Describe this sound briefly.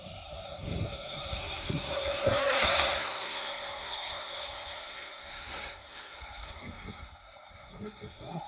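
Easy Iskra model jet's 50 mm electric ducted fan whining steadily in flight.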